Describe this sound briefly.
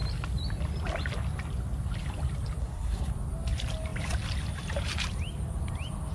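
Water sloshing and splashing in irregular bursts as a person wades through a flooded rice paddy, over a steady low rumble.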